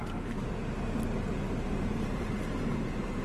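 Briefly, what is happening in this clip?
Steady hum inside a coach cabin, with the bus engine and ventilation running and indistinct voices underneath.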